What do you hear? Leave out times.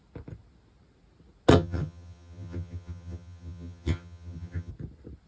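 Small sharp clicks and ticks of a jumper wire and a metal tool against a plastic solderless breadboard as the wire is pushed into its holes, coming at irregular intervals with five or so louder clicks.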